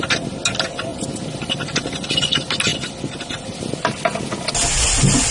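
Chili, garlic and shallot paste with shrimp paste frying in oil in a pan, crackling and spitting while a spatula scrapes it around. About four and a half seconds in it gives way to a louder, steady sizzling hiss.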